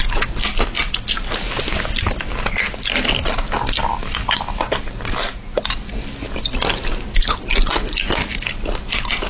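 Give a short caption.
Someone eating sea snails from the shell: wet sucking to draw the meat out, with many sharp clicks and smacks of lips and teeth on the shells and chewing.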